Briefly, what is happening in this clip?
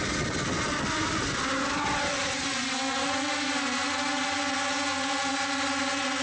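A short click.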